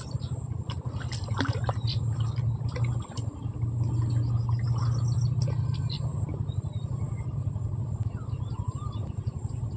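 A steady low hum with a few short bird chirps and scattered clicks over it, and a faint steady high whine.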